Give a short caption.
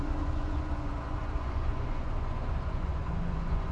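Jeep engine idling: a steady low rumble, heard from inside the parked vehicle.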